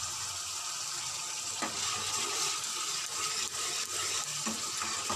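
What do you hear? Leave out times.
Masala paste of spices and yogurt sizzling in oil in a pan while a steel spatula stirs and scrapes it, with frequent clicks of the spatula against the pan. The paste is being fried until the oil separates.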